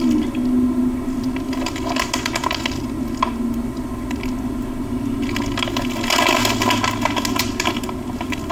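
Plastic snack wrappers crinkling as they are handled, in two bouts of crackling: a shorter one about two and a half seconds in and a louder one about six and a half seconds in.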